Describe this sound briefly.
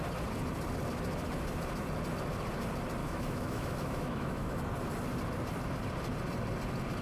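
Opel Astra Coupe Bertone Edition's 2-litre engine running steadily with tyre and road noise, heard from inside the cabin while driving.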